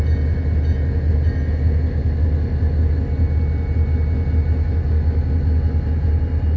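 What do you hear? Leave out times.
Diesel locomotive engine idling nearby.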